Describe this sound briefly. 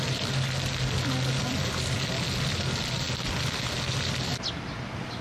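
Outdoor ambience.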